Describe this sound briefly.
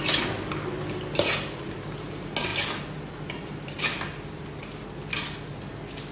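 A spoon stirring and tossing a wet sliced-pork salad in a stainless-steel bowl.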